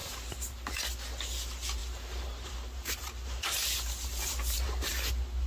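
Photocards being handled and set down on an album and a paper poster: faint rustling with a few light taps, the sharpest about a second in.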